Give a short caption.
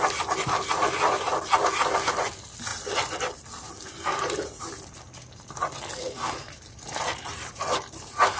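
Meatballs in thick tomato sauce simmering in a pan.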